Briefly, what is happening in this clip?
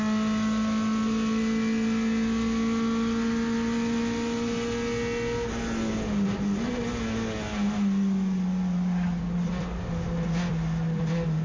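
Peugeot 405 STi race car's engine heard from inside the cockpit under hard driving.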